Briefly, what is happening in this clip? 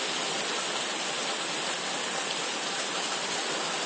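Torrential rain pouring down: a loud, steady, unbroken rush of water.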